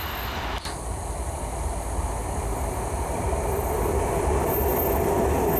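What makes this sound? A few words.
freight train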